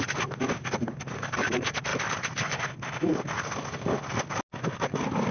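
Wet concrete being scraped, slapped and patted level by hand and with tools: a busy run of short scrapes and taps, with brief faint voices.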